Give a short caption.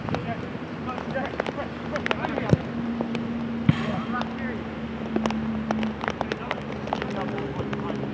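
Five-a-side football on artificial turf: short knocks of the ball being kicked and of running feet over a steady crackling noise.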